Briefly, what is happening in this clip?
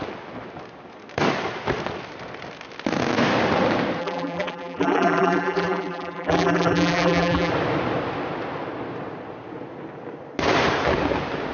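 Aerial firework shells bursting one after another: about fifteen sharp bangs at uneven intervals, each trailing off in a long echoing rumble.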